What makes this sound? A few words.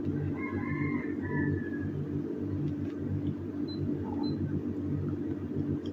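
hum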